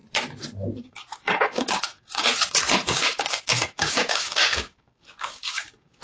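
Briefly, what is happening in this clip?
Tarot deck being shuffled by hand.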